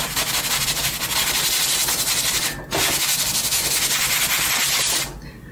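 A large flat paintbrush scrubbing paint across a stretched canvas in quick, rapid strokes to blend it out. The scrubbing breaks off briefly about two and a half seconds in, resumes, and stops about a second before the end.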